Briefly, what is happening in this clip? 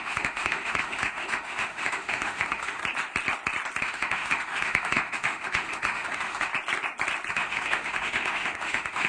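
A small group of people clapping their hands, dense and continuous.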